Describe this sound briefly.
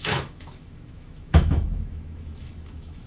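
Pasted gym chalk (a chalk core coated in chalk paste) being broken and crumbled in gloved hands, with a dense run of dry crunches and crackles as crumbs and powder fall onto a chalk pile.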